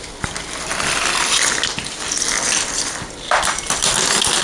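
Automotive wiring harness being handled and moved: rustling of the wires with small clicks and clacks of the plastic connectors. A run of sharper, louder clicks comes about three and a half seconds in.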